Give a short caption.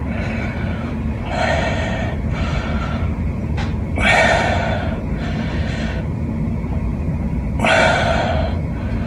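A man breathing hard under exertion while holding dumbbells in a static pinch-grip hold.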